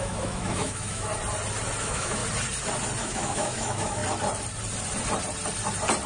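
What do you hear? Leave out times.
Chicken curry simmering in a pan on a gas stove while a spatula turns the chicken, over a steady low kitchen hum.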